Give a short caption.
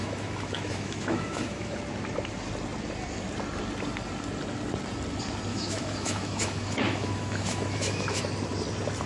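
Thick curry gravy bubbling in a large aluminium pot, with many small pops as bubbles burst at the surface, over a steady low hum.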